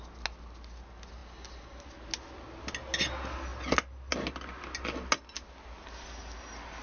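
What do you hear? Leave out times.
Metal parts of a Bosch starter motor clicking and knocking against each other as the solenoid is fitted back onto the motor by hand, its plunger hooking over the pinion fork.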